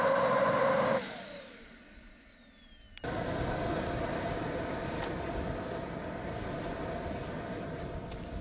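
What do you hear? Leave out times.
Turbine engine of a radio-controlled F-16 model jet running with a loud, high whine.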